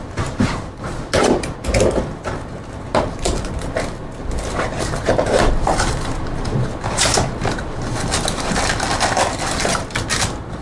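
A cardboard Topps Chrome trading-card box being torn open and its foil-wrapped packs pulled out: a run of tearing, rustling and crinkling with scattered light taps and clicks.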